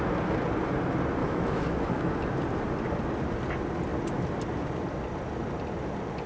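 Car being driven at steady speed, heard from inside the cabin: an even rumble of engine and tyre road noise that eases slightly toward the end.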